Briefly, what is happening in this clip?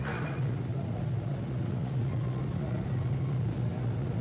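A steady low hum that holds level throughout, with faint talk now and then.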